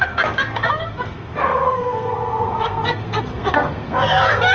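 Short yelping cries, then a long drawn-out wail of about two seconds that falls slightly in pitch, then more short cries near the end.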